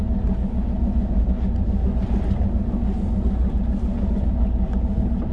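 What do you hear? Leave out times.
Boat engine idling steadily: a constant low rumble with an even hum.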